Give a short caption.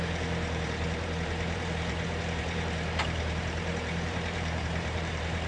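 Bobcat S590 skid steer's diesel engine starts up and runs steadily.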